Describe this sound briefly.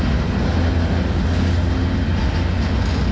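Intermodal freight train rolling, heard from inside the well of a well car: a steady, loud, low rumble of wheels on rail with noise spread across the range.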